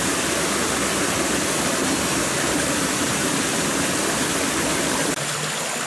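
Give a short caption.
A shallow forest stream running steadily over rocks.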